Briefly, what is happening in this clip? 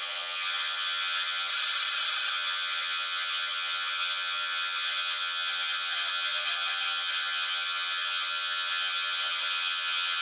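Metal lathe running and cutting a polished metal bar: a steady high whir and hiss of the spinning chuck and the tool on the metal.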